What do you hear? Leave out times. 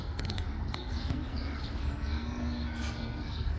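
Birds chirping: a scattered run of short, high, falling calls over a steady low rumble.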